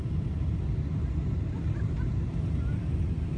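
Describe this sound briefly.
Cabin noise of a Boeing 747-400 on takeoff, heard from a window seat over the wing: its four engines at takeoff thrust over a steady, loud rumble as the jet accelerates down the runway and lifts off. The sound holds at one level, with a little more hiss in the later part.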